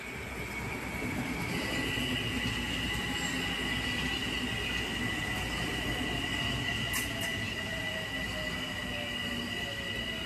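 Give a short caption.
A train running past.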